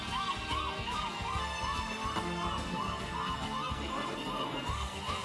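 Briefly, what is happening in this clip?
Fire engine siren on a fast yelp.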